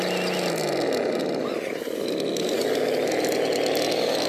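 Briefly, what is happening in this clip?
Vaterra Ascender RC rock crawler's electric motor and geared drivetrain whining under load as it claws up a loose dirt bank. The pitch rises and falls over and over as the throttle is pushed and eased.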